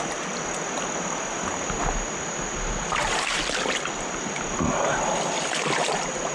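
Shallow river water splashing and sloshing in several short bursts as a person wades and clambers over rocks at the water's edge, over a steady high-pitched insect drone.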